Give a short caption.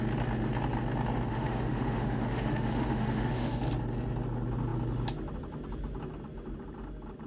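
Benchtop drill press switched on and running with a steady motor hum.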